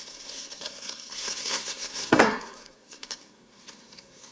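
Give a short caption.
Plastic bag packaging crinkling and tearing in irregular bursts as it is cut open and pulled off a small part.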